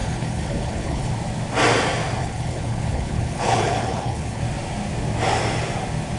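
A man breathing hard with the effort of inverted sit-ups: four short, forceful breaths, one about every two seconds.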